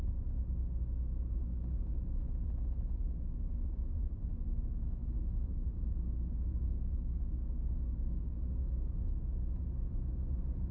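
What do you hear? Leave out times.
Motor vehicle cruising at a steady speed on a paved road: a constant low engine and road rumble with a steady drone that neither rises nor falls.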